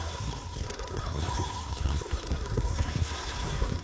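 Wind buffeting the microphone: a low, uneven rumble.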